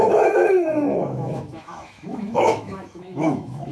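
Clumber spaniel making its 'wow wow' vocal noises: one long drawn-out call falling in pitch over the first second and a half, then two shorter calls in the second half.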